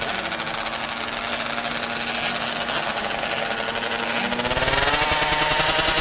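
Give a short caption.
Several 125 cc two-stroke kart engines running on the starting grid.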